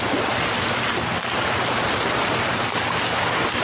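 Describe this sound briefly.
Motorboat engine running steadily under wind and water rush, with scattered brief knocks.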